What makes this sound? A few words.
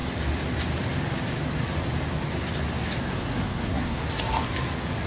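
ribbon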